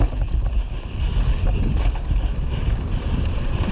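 Heavy wind buffeting on a GoPro Session microphone as a downhill mountain bike runs fast over a dry dirt track, with a constant low rumble and scattered sharp clicks and rattles.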